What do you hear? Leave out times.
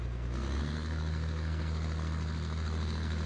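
Caterpillar 977K track loader's diesel engine running as the machine is driven toward a lowboy trailer for loading.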